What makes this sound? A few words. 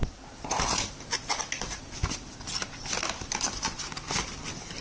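cardboard box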